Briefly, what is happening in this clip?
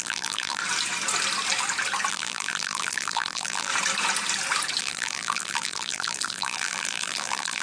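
A stream of water falling into standing water, trickling and splashing steadily with many small crackling splashes.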